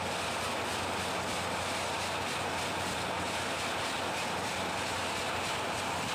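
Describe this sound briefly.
Automatic wire nail making machine running: a loud, steady, dense mechanical clatter with no pauses or changes.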